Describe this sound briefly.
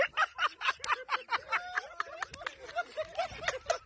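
People's voices and laughter, made of many short, quick sounds.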